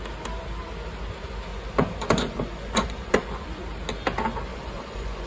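Several short knocks and clicks, a quick cluster about two seconds in and a few single ones after, over a steady low hum.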